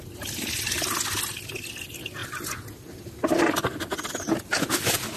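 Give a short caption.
Gasoline being emptied from an Echo SRM-210 trimmer's fuel tank into a container: a faint pouring sound.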